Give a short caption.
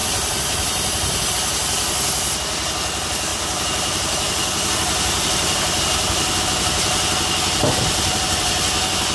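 Sawmill saw running steadily while a wattle log is fed through it for cutting.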